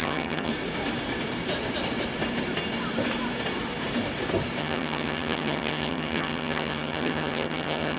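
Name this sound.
train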